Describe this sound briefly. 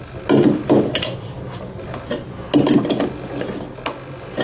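Cushman four-jaw lathe chuck being adjusted by hand.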